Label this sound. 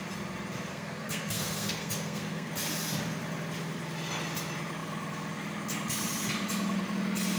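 filling machine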